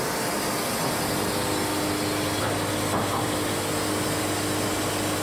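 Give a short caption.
Engine-driven Wood-Mizer LT70 band sawmill running at a steady, even level as its blade saws boards from a Kentucky coffee tree log and the sawhead travels along the track.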